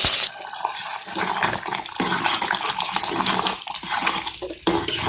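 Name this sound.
frying oil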